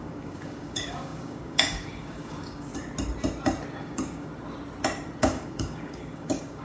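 Utensil clinking and tapping against a bowl while stirring sriracha into cooked instant ramen noodles: about a dozen sharp, irregular clinks, starting half a second in.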